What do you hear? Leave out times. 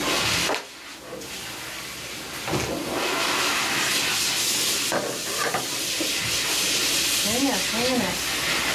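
A loud, steady hissing rush of air-like noise.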